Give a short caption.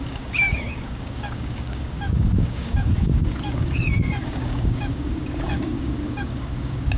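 Wind buffeting the microphone in a low rumble that swells in gusts.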